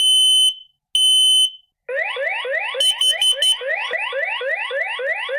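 Smoke alarm sounding its test: two loud, steady high-pitched beeps about half a second each. About one and a half seconds in, the relayed smoke-alarm alert starts: a fast repeating rising siren sweep, about three a second, with a few short high beeps over it near the middle.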